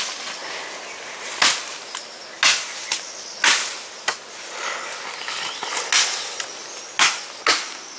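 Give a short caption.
A large curved knife chopping a tree branch: a run of about fifteen sharp, irregularly spaced strikes into wood, the last few the loudest.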